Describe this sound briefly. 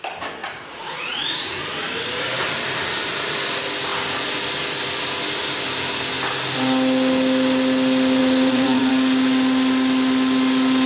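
The spindle of a Leadwell V30i CNC vertical machining centre spins up after a few clicks. Its rising whine levels off high and steady over the hiss of flood coolant.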